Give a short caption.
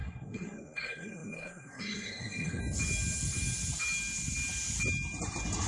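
Freight train rolling past briefly.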